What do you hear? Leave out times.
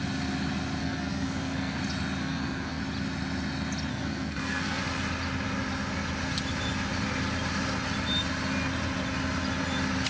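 Heavy road-building machine's diesel engine running steadily.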